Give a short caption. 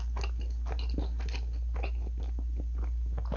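Close-miked biting and chewing of a pizza slice, the baked crust crunching in many small crisp strokes, over a steady low hum.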